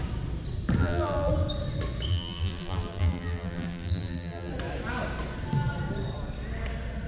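Badminton rackets striking a shuttlecock in a rally, sharp clicks every second or so, with sneakers squeaking on the gym floor. Voices from other courts echo throughout the large hall.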